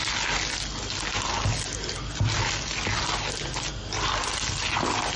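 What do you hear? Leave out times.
Thick vada batter with chopped onions being mixed and kneaded by hand in a stainless steel bowl: irregular wet squishing and crackling, with two louder thuds.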